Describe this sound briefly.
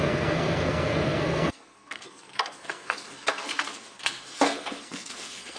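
Steady loud hum and hiss of stir-frying rice noodles in a wok on the stove, with a machine-like drone underneath.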